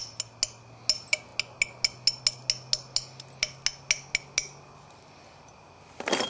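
A flintknapping platform being ground on the edge of a coral point preform with an abrading stone: sharp stone-on-stone clicks in quick strokes, about four a second, which stop a little after halfway. A short scuff follows near the end.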